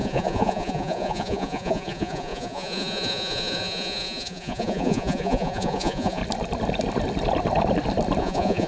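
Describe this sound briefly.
Scuba diver breathing through a regulator underwater.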